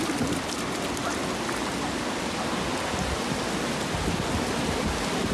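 Steady ocean surf, with light splashing of a dog's paws and bare feet through shallow seawater.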